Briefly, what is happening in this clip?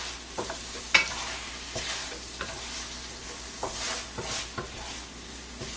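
Tteokbokki rice cakes sizzling in oil and red seasoning in a frying pan while being stir-fried, with frequent short scrapes and taps of the spatula against the pan.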